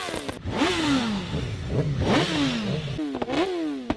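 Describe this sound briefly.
BMW S1000R inline-four sportbike with an aftermarket exhaust being revved in quick repeated throttle blips, each a sharp rise and fall in pitch.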